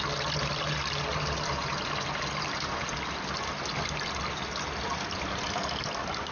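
Liquid pouring and trickling steadily.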